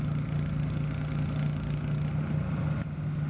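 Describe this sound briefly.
International Harvester farm tractor engine running under load as it pulls the weight sled, one steady engine note held through the pull.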